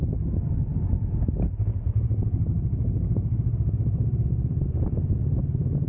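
A motorcycle being ridden, its engine rumble mixed with wind buffeting on the microphone, with a few brief knocks.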